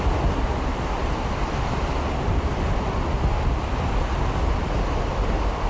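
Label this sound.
wind and surf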